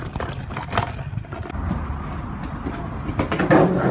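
Skateboard wheels rolling on concrete with a low rumble, and a loud sharp clack of the board near the end.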